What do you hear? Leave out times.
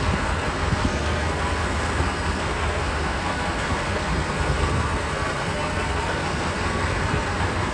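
Norfolk Southern diesel freight locomotives hauling coal hopper cars slowly past, a steady low engine rumble.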